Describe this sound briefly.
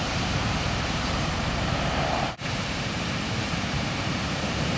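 Steady roar of breaking ocean surf mixed with wind noise on the camera microphone, broken by three momentary dropouts where the clips are cut together.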